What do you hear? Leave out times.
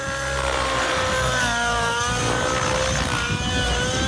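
Nitro engine of an Align 700XN radio-controlled helicopter running hard through low-level aerobatics, a steady whine whose pitch wavers slightly as the load changes.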